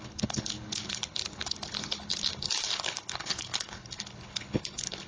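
Thin clear plastic bag crinkling in irregular sharp crackles as a stack of trading cards is worked out of it, with a louder crackle about two and a half seconds in.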